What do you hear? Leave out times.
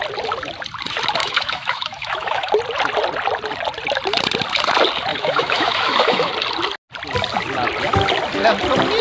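Water sloshing and trickling around a person wading chest-deep in a muddy waterway while handling a fish and a mesh bag, with faint voices.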